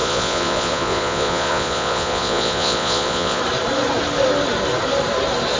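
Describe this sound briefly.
Dental lab micromotor handpiece spinning a polishing wheel against a cast metal restoration, giving a steady hiss.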